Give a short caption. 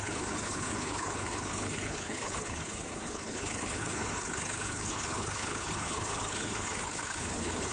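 Swaraj 855 tractor's three-cylinder diesel engine running steadily under way, heard from the driver's seat.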